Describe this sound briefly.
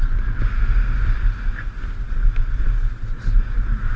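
Wind buffeting the body-mounted action camera's microphone during a downhill ski run, a continuous rumble, with the skis hissing and scraping over packed, chopped-up piste snow.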